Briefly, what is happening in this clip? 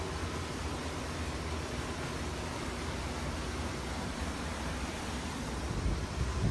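Starfisher 840 motor cruiser under way at speed: a steady engine drone beneath the rushing hiss of the churned wake.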